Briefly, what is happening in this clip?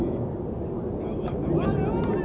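Players shouting short calls across a soccer pitch, distant and carried over a steady low noise of wind on the microphone.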